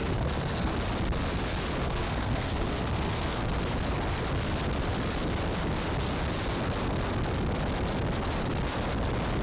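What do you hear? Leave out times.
Steady, very loud rush of wind and road noise on the microphone of a camera riding on a motorcycle at speed, with no clear engine note standing out.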